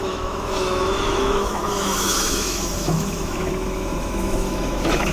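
Sumitomo hydraulic excavator's diesel engine running under working load, with a wavering hydraulic whine, while the boom and bucket are lowered into wet mud. A sharp clunk comes near the start and another about four and a half seconds in.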